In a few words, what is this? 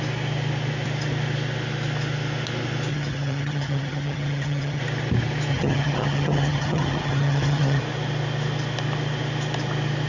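hum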